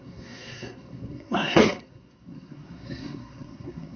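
A man's loud, breathy sigh just under two seconds in, after a brief hiss of handling noise.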